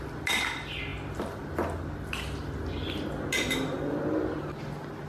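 A steel spoon clinking against a ceramic bowl as raw chicken pieces are stirred through their marinade: a few sharp, scattered clinks, over a faint low hum.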